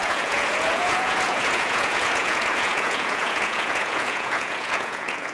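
Audience applauding in a large hall: dense clapping that starts at once and thins out near the end, with one voice calling out briefly near the start.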